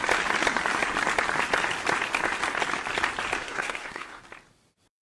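Applause: many hands clapping together, dying away near the end and stopping about five seconds in.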